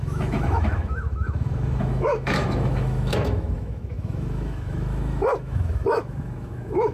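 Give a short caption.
Dog barking.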